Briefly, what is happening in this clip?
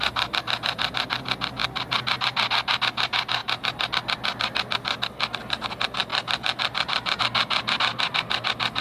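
Ghost-hunting spirit box app on a phone sweeping through radio frequencies.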